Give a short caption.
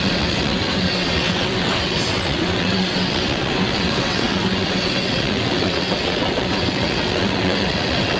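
Covered hopper cars of a freight train rolling steadily past at close range, steel wheels running and clicking over the rail joints.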